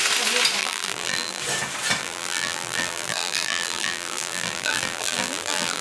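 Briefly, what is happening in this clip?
Food sizzling and crackling in a hot wok.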